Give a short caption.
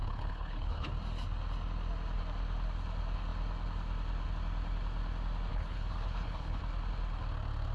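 Swaraj XM tractor's diesel engine running hard as it strains to pull a fully loaded sand trolley through soft sand.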